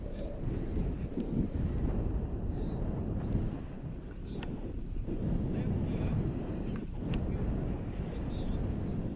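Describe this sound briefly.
Airflow buffeting a camera microphone on a tandem paraglider in flight: a loud, steady low rumble with scattered faint clicks.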